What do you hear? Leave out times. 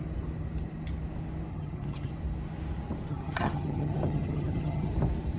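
A steady low mechanical hum of a running motor, with a constant pitched drone and a few short clicks.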